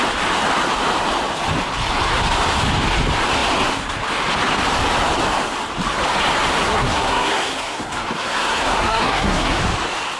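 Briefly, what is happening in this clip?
Wind buffeting the microphone.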